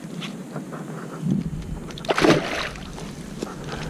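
Water splashing at the edge of the water as a released peacock bass kicks free and swims off, with one sharper splash a little over two seconds in.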